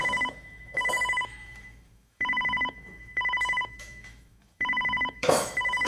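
Telephone ringing in double rings, three pairs of short trills, then cutting off near the end. A brief clatter about five and a half seconds in.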